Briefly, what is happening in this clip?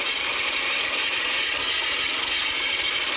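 A walk-behind power tiller's small air-cooled engine runs steadily under load as the machine pulls its disc ploughs through the soil.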